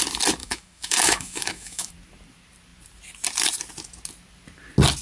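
Foil trading-card pack wrapper being torn open and crinkled by hand, in short separate bursts of tearing and rustling. The loudest, sharpest burst comes near the end.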